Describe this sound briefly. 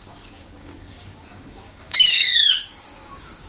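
Alexandrine parakeet chicks giving loud begging calls while being hand-fed from a syringe: about eleven short calls with pauses between them, several coming in quick pairs.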